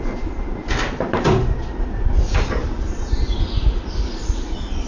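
Plastic scale ruler shifted and set down on drawing paper: a few scrapes and taps about a second in, and another about two and a half seconds in.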